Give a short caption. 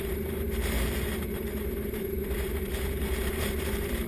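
Four-wheel-drive vehicle driving slowly along a rough sand track, heard from a roof-mounted camera: a steady engine drone over a low rumble.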